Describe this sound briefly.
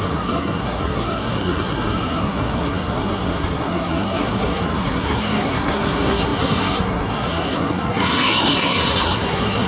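Steady rushing noise of water running over the shoals.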